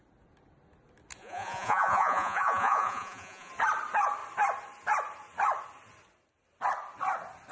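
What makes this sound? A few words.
dog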